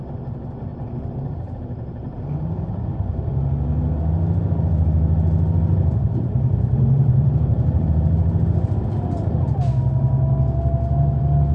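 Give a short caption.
Caterpillar C9 ACERT diesel engine of a 2004 Neoplan AN459 articulated transit bus, heard from inside the bus as it pulls away.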